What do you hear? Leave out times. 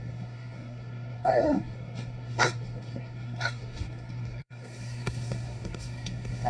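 English springer spaniel puppies whimpering and squealing in short high cries.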